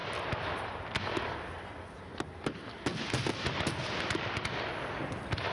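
Aerial fireworks display: shells bursting in a quick, irregular run of sharp bangs and crackles over a steady low rumble.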